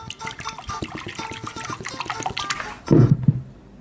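Fizzy orange soda poured from a plastic bottle into a ceramic bowl, splashing steadily for about three seconds. Then a single loud thump and splash.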